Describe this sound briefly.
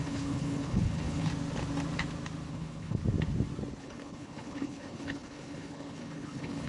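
Steady low mechanical hum.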